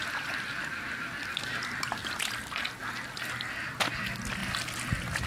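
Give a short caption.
Muddy pond water sloshing and splashing with scattered sharp clicks as a wader gropes with his hands along the bank for eels, over a steady background din.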